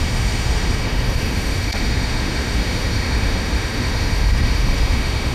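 Wind buffeting the microphone, a steady low rumble, with a single sharp click about one and a half seconds in.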